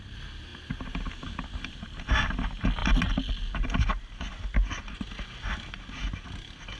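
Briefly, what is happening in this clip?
ATV being ridden over a rough dirt trail: its engine running in uneven surges under wind rush on the microphone, with frequent knocks and rattles from the bumps.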